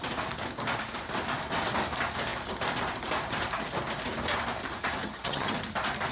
Soundscapes > Nature
Drizzle drips from awning morning ambience 07/05/2022
country, drips, drizzle, drops, farmlife, field-recordings, water